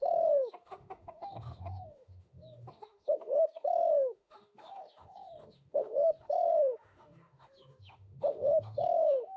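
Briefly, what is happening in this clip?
Spotted dove cooing over and over in its repeated phrase: low coo notes.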